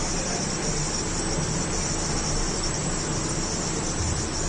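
Steady high-pitched drone of an insect chorus, unchanging throughout.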